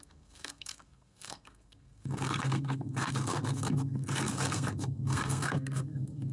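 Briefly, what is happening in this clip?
Hands squeezing and stretching clear red slime: scattered soft squelches and small clicks.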